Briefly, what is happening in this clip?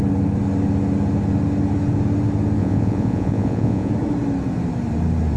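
Truck's diesel engine running under way, heard from the cab with road rumble.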